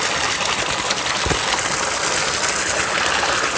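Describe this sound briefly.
Spring water gushing steadily from an open pipe end and splashing onto rocks, a strong constant flow.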